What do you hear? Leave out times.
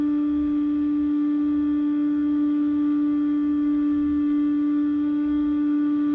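Steady electrical hum at one low pitch, with fainter higher overtones, broken now and then by clusters of faint crackling clicks.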